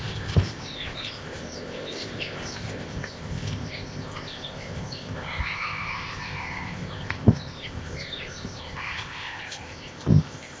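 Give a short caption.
Chickens clucking and a rooster crowing in the background, a few short calls now and then, over a steady low hum. Several sharp clicks stand out.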